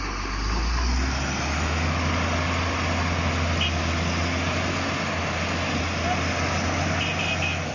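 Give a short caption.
Doosan DX225LCA excavator's diesel engine running under load, its low drone shifting as the arm and bucket work.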